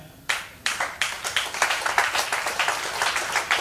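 Congregation clapping, starting about half a second in and going on steadily.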